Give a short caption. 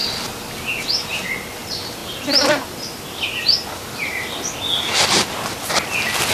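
Birds calling in short, scattered chirps over a faint outdoor hiss, with sharp crackling rustles of leafy stems being handled now and then.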